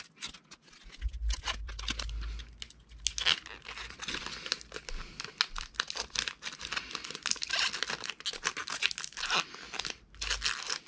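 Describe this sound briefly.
Sticky tape being pulled off the roll and torn, mixed with crinkling and clicking as plastic drinking straws and cardboard are handled during assembly of a straw model bridge.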